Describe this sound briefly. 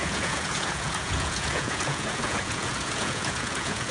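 Hailstorm with heavy rain: a dense, steady hiss peppered with many sharp ticks and cracks as hailstones strike the ground, the street and the parked cars.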